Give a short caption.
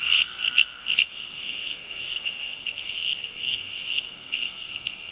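A chorus of small animals calling: a dense, high-pitched pulsing trill.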